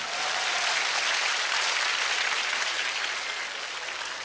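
Live audience applauding, a dense steady clatter of many hands clapping that eases off a little in the last second or so.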